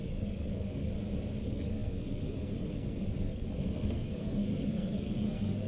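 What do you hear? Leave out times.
Steady rush of air around the cockpit of an ASK-21 two-seat glider in gliding flight, with no engine.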